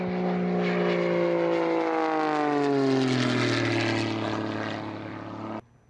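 Pitts Special aerobatic biplane's six-cylinder Lycoming engine and MT propeller flying past at high power. The engine note falls steadily in pitch as it goes by, then cuts off abruptly near the end.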